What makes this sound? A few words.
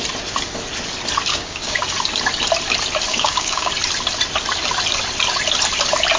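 water tap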